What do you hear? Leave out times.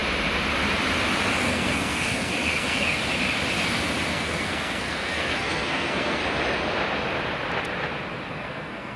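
500 series Shinkansen passing through a station at speed without stopping.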